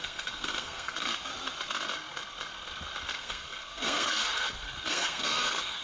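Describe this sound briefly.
Dirt bike engine heard up close from the moving bike, the throttle opened and closed again and again so that its pitch keeps rising and falling over a steady rush of noise.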